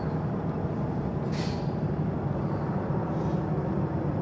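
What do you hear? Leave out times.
Steady low engine drone with a dense even hum, slowly growing a little louder, and a few faint sharp clicks.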